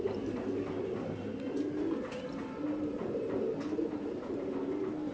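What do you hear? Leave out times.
Several fancy pigeons cooing, their low warbling coos overlapping throughout, with a few light clicks mixed in.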